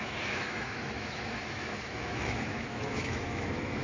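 Steady road traffic noise: car engines and tyres on a busy city road.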